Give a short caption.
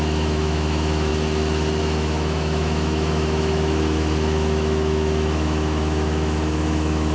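Cessna 172 Skyhawk's piston engine and propeller droning steadily in cruise, heard inside the cabin, with a deep hum and a steady pitch.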